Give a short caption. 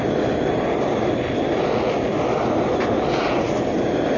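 Handheld gas torch flame running with a steady roaring hiss as it scorches a wooden coaster.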